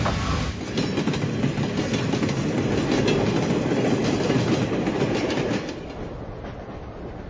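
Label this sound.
steam locomotive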